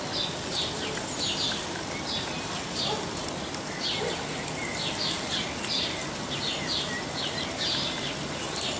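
Outdoor ambience: a faint, steady haze of noise with short, high chirps repeating irregularly, about two or three a second.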